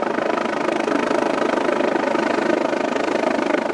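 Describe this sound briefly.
Air ambulance helicopter approaching to land overhead: steady rotor and turbine noise that grows louder as it comes in.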